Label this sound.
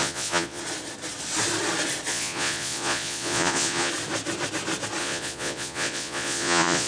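scrubbing brush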